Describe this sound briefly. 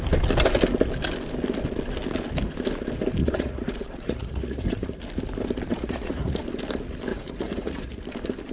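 Mountain bike rolling over a loose, rocky gravel track: tyres crunching on stones and the bike rattling, with a rumble of wind and vibration on the chest-mounted camera.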